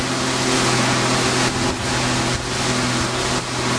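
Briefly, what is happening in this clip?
Tow boat's engine running steadily at speed, with the rush of its wake and spray and wind buffeting the microphone.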